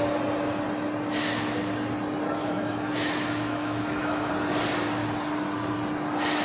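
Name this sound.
breathing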